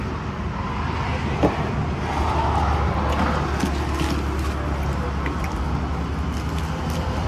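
Steady low drone of vehicle engines and road traffic, with a short click just under one and a half seconds in.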